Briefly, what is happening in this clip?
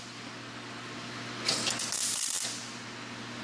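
Wire-feed welder laying short tack welds on car sheet metal.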